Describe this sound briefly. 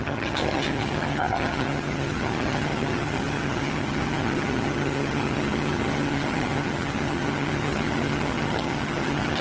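John Deere backhoe's diesel engine running steadily under load, with the steel bucket scraping and knocking on broken concrete and gravel several times.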